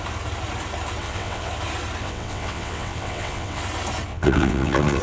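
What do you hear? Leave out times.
Compact countertop dishwasher running: a low hum.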